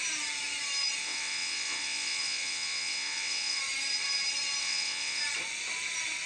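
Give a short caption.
Electric angle grinder running steadily while it is worked along a long steel rod, its whine wavering slightly as the load changes.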